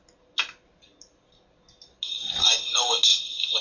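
A single click, then about a second and a half of near silence, then a man's speech resuming over a steady high-pitched hiss.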